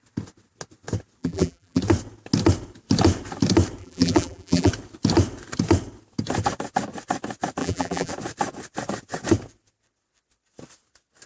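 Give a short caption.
A car being cranked on its starter without catching. Between the cranks the accelerator pedal is pumped over and over, making a quick string of clicks and thumps.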